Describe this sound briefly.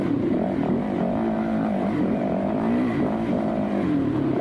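Yamaha Ténéré 700's parallel-twin engine revving up and down as the bike is ridden over a dirt track, heard from on board.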